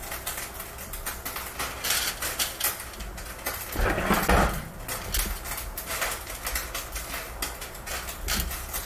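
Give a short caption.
Clatter and knocks of a phone being handled and set down on a kitchen counter.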